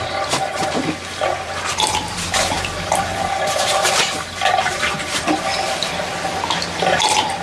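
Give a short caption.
Bathwater splashing and dripping in a bathtub in a small tiled bathroom.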